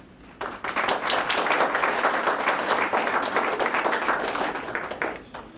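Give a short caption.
Small audience applauding.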